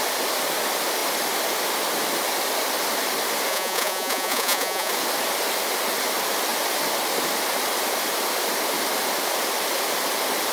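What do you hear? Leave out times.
Steady, unbroken rush of running water, with no distinct splashes or other events.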